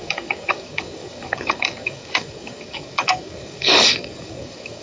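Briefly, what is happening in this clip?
Metal parts of a 14.5 mm anti-aircraft machine gun clicking and knocking together as they are fitted by hand: scattered light clicks.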